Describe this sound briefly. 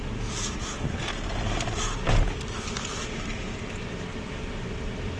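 Rattling and knocks of gear being handled while a kayak is loaded.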